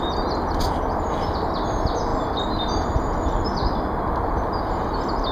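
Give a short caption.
Small birds chirping and singing in short repeated phrases over a steady outdoor background hiss and rumble.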